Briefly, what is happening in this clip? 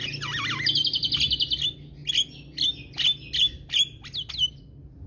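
Javan myna singing.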